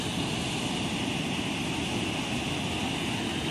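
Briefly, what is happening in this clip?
Floodwater rushing over the stepped concrete face of an irrigation canal, a steady continuous noise.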